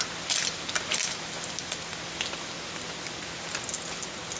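Kitchen tongs clicking and tapping against a cast iron frying pan as bacon is lifted out, a handful of sharp clicks in the first two seconds, over a faint steady hiss.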